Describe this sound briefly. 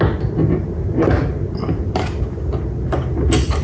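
Irregular light clicks and taps of a plastic key tether and its clip being handled and fitted on an ATV's handlebar console.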